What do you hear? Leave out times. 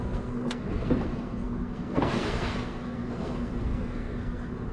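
A boat's motor humming steadily with wind rumbling on the microphone and water slapping the hull.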